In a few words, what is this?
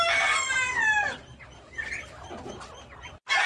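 rooster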